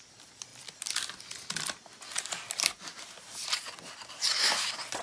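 Hands opening a hardcover picture book, its cover and pages rustling and crinkling on and off, with a sharp tap near the end as the book is laid open.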